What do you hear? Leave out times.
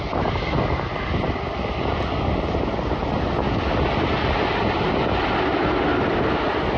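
Jet engines of a Ryanair Boeing 737 running during its landing rollout.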